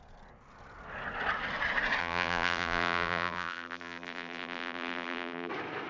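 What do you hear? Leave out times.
Military jet aircraft making low, fast passes, their engines a loud, steady noise.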